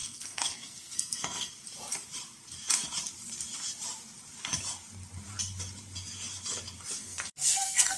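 Irregular small metal clicks and scrapes of a hand screwdriver driving screws through a small metal hinge into a wooden batten.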